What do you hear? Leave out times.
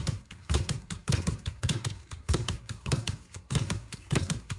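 Speed bag being punched in a fast, steady rhythm, the bag rattling against its rebound platform.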